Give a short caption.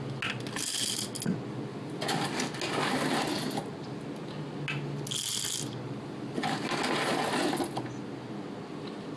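Whole coffee beans rattling as they are scooped and poured into the small plastic hopper of a Hario Mini Mill Slim hand grinder, in several short pours. A few sharp single clicks fall between the pours.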